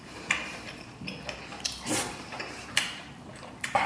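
Close-up mouth sounds of someone eating braised pork belly with rice: chewing and wet smacking, with a few sharp clicks spaced about a second apart.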